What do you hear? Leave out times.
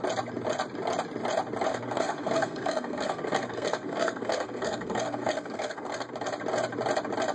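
Antique Minnesota Model K sewing machine turned by hand at the handwheel, stitching through six layers of denim.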